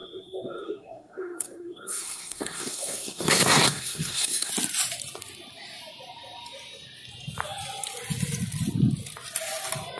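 Rustling and crinkling of a woven plastic manure sack being handled, with one loud scrape about three and a half seconds in.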